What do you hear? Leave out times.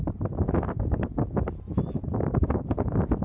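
Strong wind buffeting the microphone: a loud, rough rumble with constant uneven gusts.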